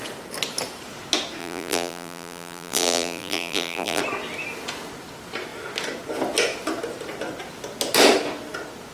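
Small metal clicks and scrapes of needle-nose pliers working a retaining pin into a motorcycle's rear brake caliper, with two louder sharp metallic hits about two and a half seconds in and again near the end.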